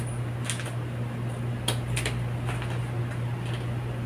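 Scattered light clicks and taps of a felt-tip marker and tape measure being handled on a paper pattern on a table, about half a dozen in all, over a steady low hum.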